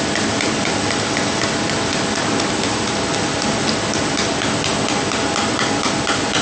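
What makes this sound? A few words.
plastic tray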